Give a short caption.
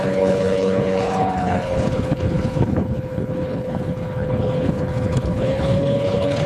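Remote-control airplane's engine and propeller droning in flight.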